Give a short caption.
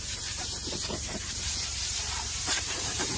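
Compressed-air blow gun on a coiled air hose, blowing a loud, continuous hiss of air to dust out a truck cab's seat and dashboard.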